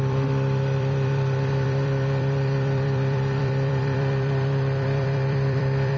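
An engine running close by at a steady speed, a constant unchanging drone.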